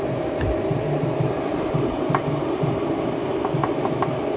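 Steady low electrical hum and hiss from the running bench power supply and charger, with a faint steady whine. A few light clicks come through it, a small cluster near the end, as the charger's front-panel buttons are pressed.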